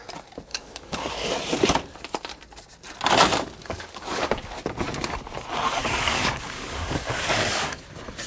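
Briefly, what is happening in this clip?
Rustling and scraping of a cardboard sheet and a plastic oil drain tray being slid along the ground as someone gets down under a car.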